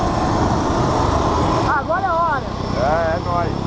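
The engine and propeller of a single-engine jump plane running close by: a steady, loud noise. A voice-like pitched sound cuts in over it twice in the second half.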